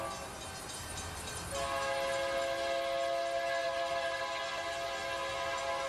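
Locomotive air horn sounding a short blast, then a long steady blast from about one and a half seconds in, a chord of several pitches, over the low rumble of the approaching train.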